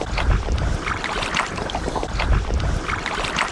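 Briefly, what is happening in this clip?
Kayak paddling on open water.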